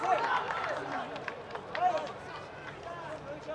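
Several voices shouting and calling out over one another in celebration of a goal, with one louder shout about one and a half seconds in, the noise dying down over the seconds.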